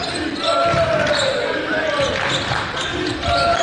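Basketball bouncing on a hardwood court during a stoppage in play, with faint voices in the gym.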